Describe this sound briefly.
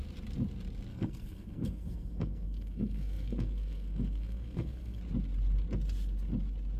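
Traffic on a wet city street: cars passing with a steady low rumble.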